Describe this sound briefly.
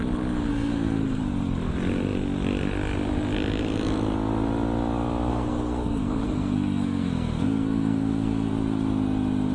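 Yamaha WR155R's single-cylinder 155 cc engine under way, its pitch climbing and dropping back again and again as the rider accelerates and shifts through the gears.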